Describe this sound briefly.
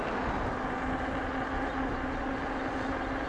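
Nakto F6 electric fat bike cruising at about 20 mph: a steady hum from the bike with rumbling wind on the microphone, and cars swishing past several times.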